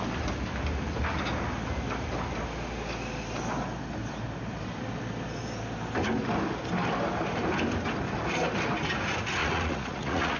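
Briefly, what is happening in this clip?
Hitachi Zaxis 135US excavator's diesel engine running steadily under working load, while its steel bucket scrapes and clanks through blasted rock. Rocks knock and clatter again and again as they are dug and dumped.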